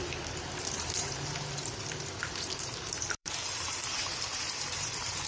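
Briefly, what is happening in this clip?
Samosas deep-frying in hot oil: a steady sizzle full of small crackles.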